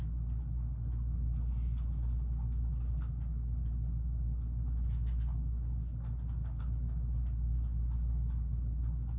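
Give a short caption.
Steady low background hum, unchanging throughout, with faint scattered small clicks over it.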